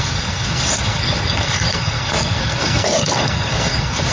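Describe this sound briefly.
A sharp knock as a padded pouch is set down on a perforated metal camp table.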